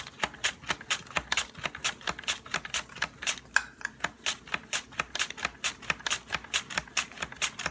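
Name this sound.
mandolin slicer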